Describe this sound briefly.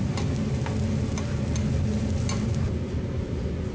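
Minced garlic sizzling in oil on a steel teppanyaki griddle, with metal spatulas scraping across the hot plate and tapping on it in irregular clicks as the garlic is chopped and turned.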